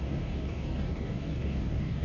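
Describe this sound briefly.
Helicopter engine and rotor noise heard from inside the cabin in flight: a loud, steady low drone with a thin high whine running above it.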